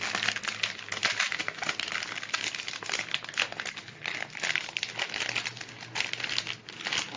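Metallised foil toy sachets crinkling and rustling under the hands, a busy run of small crackles, as one is pulled at to tear it open.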